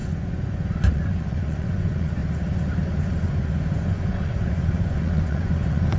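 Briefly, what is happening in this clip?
Ship's engines running with a steady low drone that grows louder as the small cruise ship National Geographic Sea Lion approaches.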